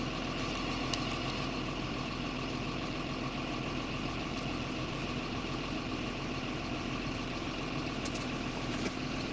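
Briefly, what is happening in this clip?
Steady drone of a Claas Jaguar forage harvester chopping maize, with the engine of the tractor running alongside, a constant machine hum with a low steady tone.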